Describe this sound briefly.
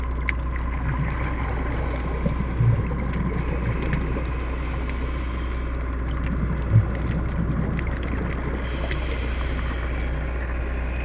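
Muffled underwater noise picked up by a camera below the surface: a steady low rumble and hiss, with a few short low thumps scattered through.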